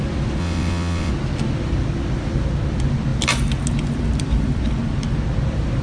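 Small metallic clicks and clinks of brass 9mm cartridges being handled while a Glock pistol magazine is loaded by hand, with one sharper metallic clack about three and a half seconds in, over a steady low rumble.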